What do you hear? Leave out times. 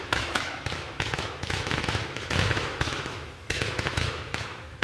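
Fireworks display: firework mines and coloured stars firing in a rapid series of sharp shots, each fading away.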